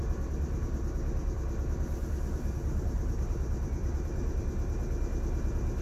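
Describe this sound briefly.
JR 113 series electric train heard from inside the carriage.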